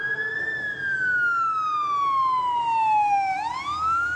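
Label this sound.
siren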